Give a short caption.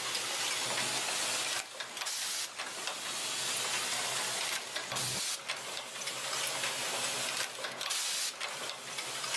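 Automatic micro switch assembly machine running.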